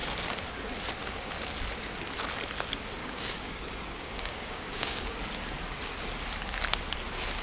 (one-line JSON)
{"title": "river Drava, Loka - dry grass, river flow, stones", "date": "2014-09-28 12:55:00", "latitude": "46.48", "longitude": "15.75", "altitude": "233", "timezone": "Europe/Ljubljana"}